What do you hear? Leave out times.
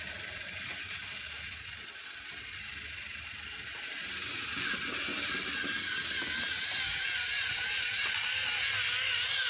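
Battery-powered Thomas motorized toy trains running on plastic track.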